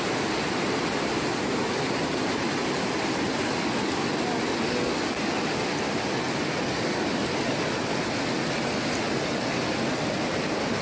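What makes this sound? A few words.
river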